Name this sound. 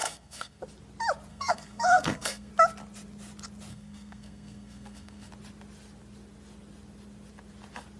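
puppy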